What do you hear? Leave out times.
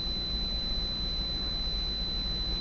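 Steady background hum and hiss with a constant high-pitched whine, typical of electrical noise picked up by a recording setup.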